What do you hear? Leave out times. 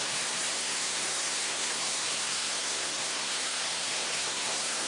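Nabegataki waterfall, a wide curtain of water falling from a rock overhang into its pool: a steady rush of falling and splashing water.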